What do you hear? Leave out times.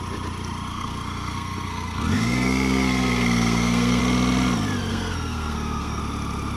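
Triumph Tiger 800 XC's three-cylinder engine idling.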